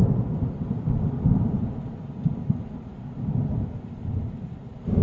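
Thunder rumbling over rain: a deep rumble that starts suddenly, fades, and swells again about five seconds in.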